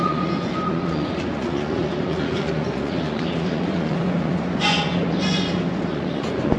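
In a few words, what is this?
machine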